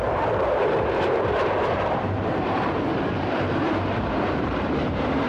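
Jet engines of a formation of aerobatic jets flying past overhead: a loud, steady rushing roar whose pitch slowly falls.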